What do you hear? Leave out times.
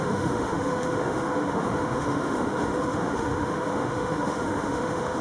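Steady mechanical hum over a constant hiss, with no sudden cracks or rumbles.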